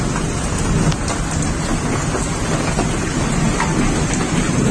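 Heavy rain falling steadily, with a few sharp drip clicks now and then.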